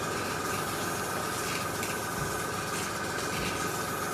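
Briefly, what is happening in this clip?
Airbrush spraying paint: a steady hiss of air over the constant whine of its compressor running, with a few faint clicks.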